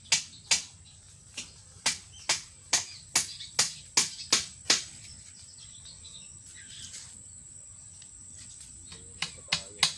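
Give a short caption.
Field ambience.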